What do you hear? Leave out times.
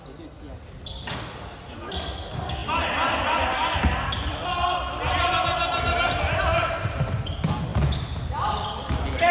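Voices calling out across a large, echoing sports hall during a basketball game, with a basketball bouncing on the court as a string of short thuds.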